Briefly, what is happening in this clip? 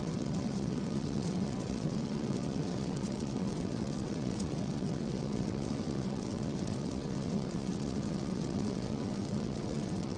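Steady road noise of a car driving at highway speed in the rain, heard from inside the car: tyres hissing on wet pavement over a low engine and road rumble.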